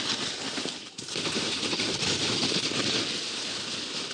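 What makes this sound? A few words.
skis on snow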